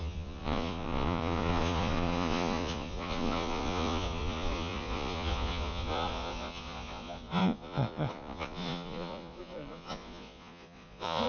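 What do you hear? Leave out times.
Mountain bike ridden fast down a dirt trail, heard from a camera on the bike or rider: steady wind rush on the microphone and tyres rolling over dirt and loose stones, with frequent knocks and rattles from bumps.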